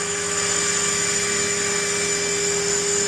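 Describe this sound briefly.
Align T-REX 500 electric RC helicopter hovering: the steady whine of its brushless motor and drive gears with the spinning rotor, holding an even pitch.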